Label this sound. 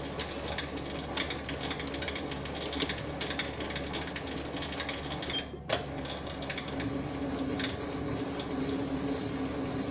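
lathe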